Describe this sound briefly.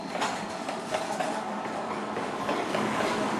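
Ferromex freight locomotive's air horn sounding a multi-note chord.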